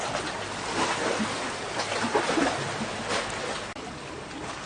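Calm sea water lapping and splashing softly against shoreline rocks, in small irregular wavelets.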